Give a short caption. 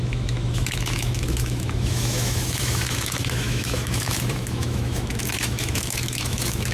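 Plastic ice-cream bar wrappers crinkling and rustling as hands rummage through a freezer bin and drop the bars into a plastic shopping basket.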